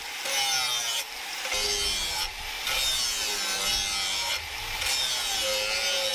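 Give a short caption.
Angle grinder with an abrasive disc grinding the bevel of a forged steel knife blade in repeated passes, its pitch wavering up and down with each pass.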